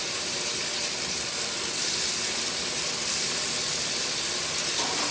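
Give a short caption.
Food sizzling in a hot pan: a steady hiss that swells and fades, with a few small pops and knocks.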